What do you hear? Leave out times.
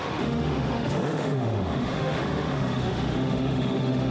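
Aston Martin Vantage GTE race car's twin-turbo V8 running at idle in the pit lane, fading in from silence.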